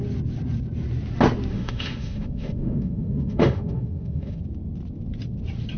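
A metal grill grate over a charcoal fire clanking sharply twice, about two seconds apart, as pieces of meat are laid onto it with tongs, over a steady low rumble, with a fainter tick near the end.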